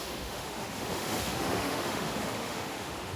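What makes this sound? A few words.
ocean waves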